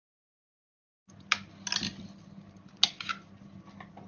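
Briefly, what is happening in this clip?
A metal spoon clinks against a glass bowl as thick tomato sauce is stirred through boiled bulgur dumplings.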